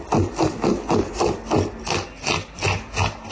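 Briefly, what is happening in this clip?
Knife scraping the scales off a whole raw grouper.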